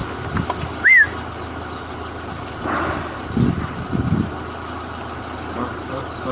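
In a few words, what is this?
whistle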